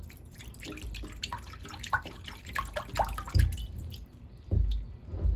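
Milky water-sealer liquid pouring from a metal can into a ceramic bowl, splashing and dripping irregularly, with a few dull low thuds in the second half.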